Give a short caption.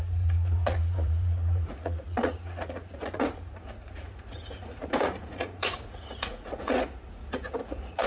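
Irregular plastic clicks, taps and knocks as a Yamaha FJR1300's plastic inner fairing panel is handled and pressed back into place on the bodywork.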